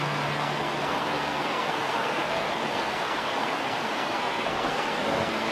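Small woodland stream splashing over rocks in little cascades: a steady rush of running water.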